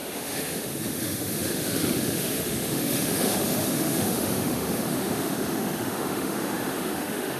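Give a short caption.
Sea surf breaking and washing up a sandy beach: a steady rush of waves.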